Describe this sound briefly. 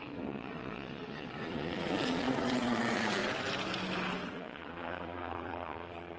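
Hawker Hurricane's Rolls-Royce Merlin V12 engine and propeller as the fighter passes low overhead.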